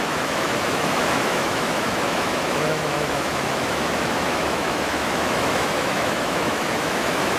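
Heavy surf from the swell left by a passing typhoon, breaking in a steady, even rush with no single wave standing out.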